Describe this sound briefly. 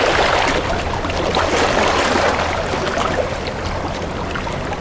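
Waves washing and lapping.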